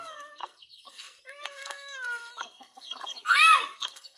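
Backyard chickens calling and clucking, with many short high peeps from young birds throughout. One loud, arching call rings out about three and a half seconds in.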